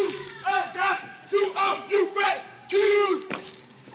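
A group of men chanting in unison: short shouted calls, each held on one pitch and then dropping off, repeating in a quick rhythm.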